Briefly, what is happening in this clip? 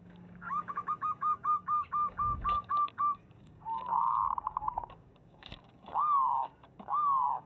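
Zebra dove (perkutut) singing.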